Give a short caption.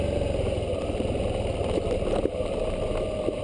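Suzuki V-Strom 650's V-twin engine running steadily as the motorcycle is ridden over a dirt trail.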